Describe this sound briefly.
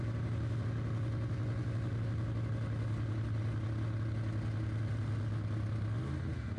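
Car engine idling loudly at a steady low pitch.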